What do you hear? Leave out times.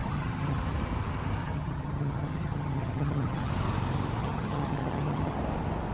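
City street traffic.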